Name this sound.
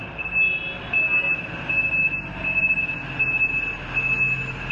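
reverse alarm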